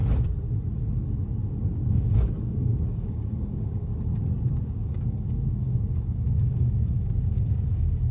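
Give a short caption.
Steady low rumble of a car driving, heard from inside the cabin.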